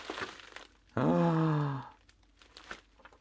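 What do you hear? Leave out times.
Plastic parts bags and bubble wrap crinkling as hands sort through the bagged kit.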